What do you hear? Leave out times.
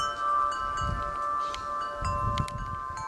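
Metal tube wind chimes ringing in the breeze: several overlapping tones that hang on, freshly struck at irregular moments, with a low rumble coming and going underneath.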